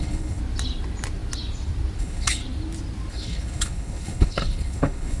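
Light metal clicks of steel pliers gripping and pulling a coil of copper wire open, several scattered taps with one sharper click near the middle. A bird chirps briefly about once a second behind them.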